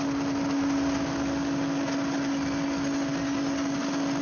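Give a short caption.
Hamm HD70 tandem asphalt roller running close by as it rolls over fresh asphalt.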